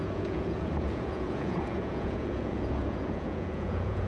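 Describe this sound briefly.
Land Rover Discovery 2 driving slowly over a rocky dirt trail: engine running and the rumble of the truck over stones, heard close from a camera under the front bumper.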